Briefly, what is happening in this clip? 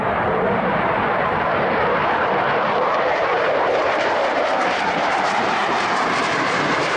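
Loud, steady jet engine noise from military fighters flying past.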